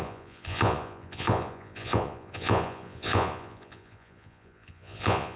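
Kitchen knife slicing an onion on a wooden cutting board: six evenly spaced chops about two-thirds of a second apart, a pause, then one more chop about four and a half seconds in.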